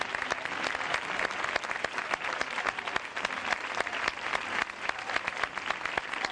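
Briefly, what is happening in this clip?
Large crowd applauding, dense steady clapping throughout.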